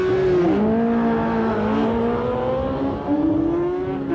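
Two drag-race motorcycles launching from the start line and accelerating hard. Their engines climb in pitch, with a drop about a second in as they change up a gear.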